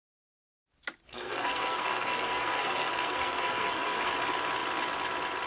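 A small machine running with a fast, even mechanical clatter, starting just after a sharp click about a second in; a thin steady tone joins it shortly after.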